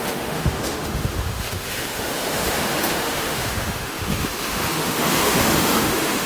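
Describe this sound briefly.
Sea waves washing ashore.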